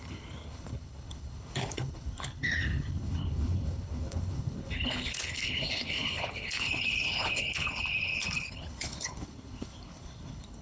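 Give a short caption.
Metal spoon stirring ramen noodles and broth in a ceramic bowl, clinking against the bowl now and then.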